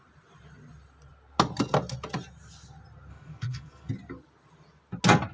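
Stainless steel food containers clinking and knocking as they are handled, in a quick cluster about one and a half seconds in and a few lighter taps after. Near the end come two loud knocks from the fridge's plastic freezer compartment being opened.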